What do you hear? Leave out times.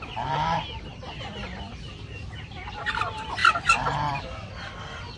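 A backyard flock of chickens clucking and domestic geese honking now and then, in short scattered calls, with a couple of brief sharp clicks.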